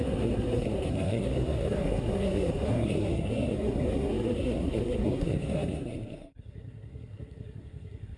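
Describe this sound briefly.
Dual-sport motorcycle engine running under way, heard from the rider's helmet with wind noise and rattle.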